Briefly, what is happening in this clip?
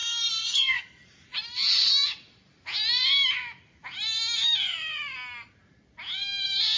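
A cat meowing repeatedly: five drawn-out, high meows in a row with short pauses between them.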